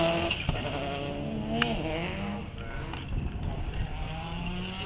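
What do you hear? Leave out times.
Subaru Impreza rally car engines revving hard and passing on track, the engine note rising and falling.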